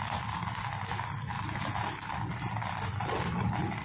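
Semolina batter sizzling steadily on a hot non-stick tawa, with faint scattered crackles.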